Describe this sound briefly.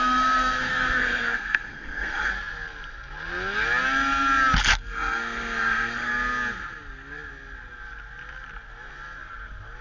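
Snowmobile engine revving hard through deep powder. It climbs and drops.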